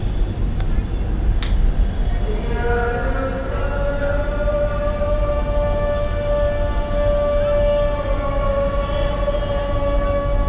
Soundscapes > Urban
Inde voiture et chant 2
In Jaipur, India,9PM 08/08/2016 Cars klaxons and a man sing